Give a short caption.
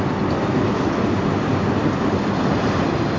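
Freight train of autorack cars rolling past: a steady rumble and rattle of steel wheels on rail.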